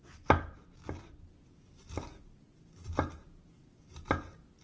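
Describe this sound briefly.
Cleaver-style kitchen knife slicing a red bell pepper on a wooden cutting board.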